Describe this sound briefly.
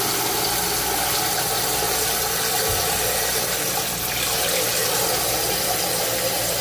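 Kitchen faucet running, filling a container with water; the steady rush slowly rises in pitch as the container fills.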